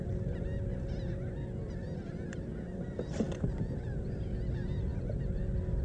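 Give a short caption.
Wind rumbling on the microphone, with a steady low two-note hum and faint bird chirps throughout.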